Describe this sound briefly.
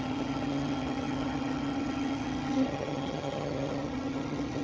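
Grove mobile crane's engine running with a steady hum while it lifts.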